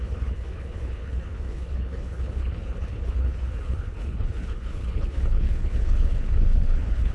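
Steady low rumble of a car's engine and road noise, heard from inside the cabin as it drives, growing a little louder about five and a half seconds in.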